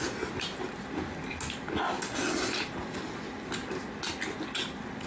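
Close-up eating sounds: wet chewing and lip smacks as spicy sauce-covered meat is eaten, with irregular small clicks and rustles as gloved hands pull it apart.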